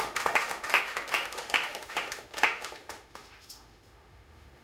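A small group of people clapping by hand, thinning out and stopping about three seconds in.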